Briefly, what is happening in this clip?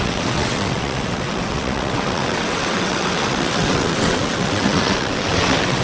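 Steady wash of sea surf breaking against a rocky shore, with wind buffeting the microphone.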